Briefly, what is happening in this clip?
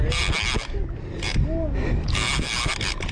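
Large conventional saltwater reel cranked hard under the load of a fighting fish, its gears and clicker ratcheting in short, irregular spurts.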